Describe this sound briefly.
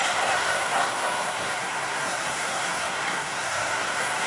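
Komatsu PC400LC hydraulic excavator's diesel engine running steadily under work.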